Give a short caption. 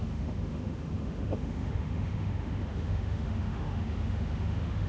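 Vehicle engine idling, a steady low rumble with a constant hum.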